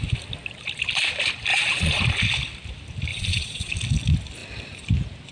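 Water splashing and sloshing as a cast net is hauled by hand out of shallow, muddy water, with a few dull thumps as the wet net is gathered in.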